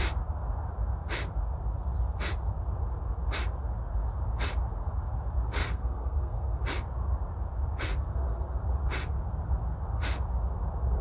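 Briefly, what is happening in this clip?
Kapalbhati breathing.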